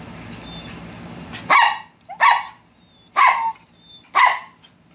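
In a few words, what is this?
dog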